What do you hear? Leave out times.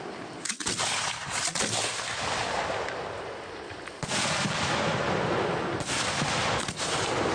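Aerial firework shells bursting.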